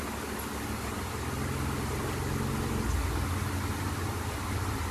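Steady low hum of a running motor: several held low tones under a faint hiss, swelling slightly about halfway through.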